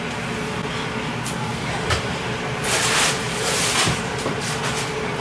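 Rustling and a few light knocks from a person moving close to the microphone, loudest about two and a half to three and a half seconds in, over a steady background hum.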